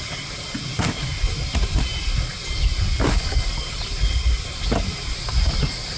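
About five sharp snaps or clicks at irregular intervals, over a low rumbling outdoor noise and a faint steady high hiss.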